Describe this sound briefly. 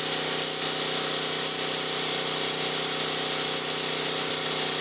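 Honda GX270 single-cylinder engine on a portable generator running at a steady, constant speed, its carburetor freshly rebuilt.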